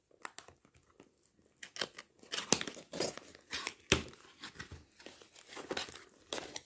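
Adhesive tape being peeled off a small cardboard box and the lid pulled open: irregular crackles and tearing, starting about one and a half seconds in.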